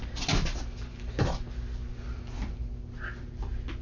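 Two short, soft knocks or rustles from two people moving on a foam wrestling mat, about half a second and one and a half seconds in, then quiet room tone.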